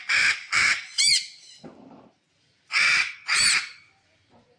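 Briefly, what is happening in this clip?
White cockatoo screeching.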